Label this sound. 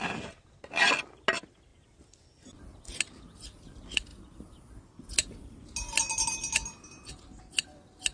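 knife chopping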